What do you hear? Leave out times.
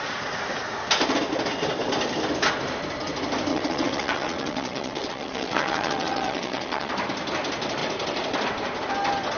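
Roller coaster train being hauled up a chain lift hill: a steady mechanical rattle with rapid clacking.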